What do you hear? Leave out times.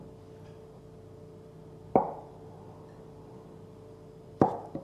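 Raw beef marrow bones set down one at a time on a wooden cutting board.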